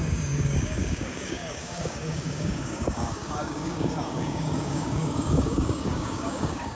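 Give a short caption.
Small gas-turbine engine of a large radio-controlled jet whining with a rushing exhaust as the model lands and rolls along the runway.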